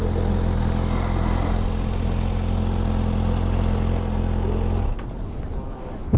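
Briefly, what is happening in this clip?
Kawasaki Ninja ZX-6R inline-four engine running steadily at low revs.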